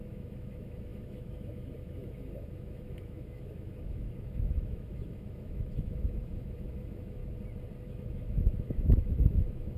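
Low steady rumble of the sailboat's inboard engine ticking over, with wind gusting across the microphone from about three and a half seconds in, strongest near the end.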